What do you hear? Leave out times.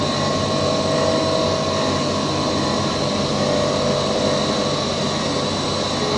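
A CNC roll-notching (rib-cutting) lathe running, with steady machine noise and several faint, steady whines.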